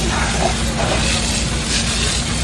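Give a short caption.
Fire hose jet spraying water onto the underside of a burned car, a steady hiss.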